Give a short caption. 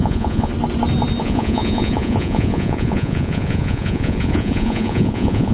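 Engine of a wooden river boat running steadily under way, a dense low drone with a fast, regular beat.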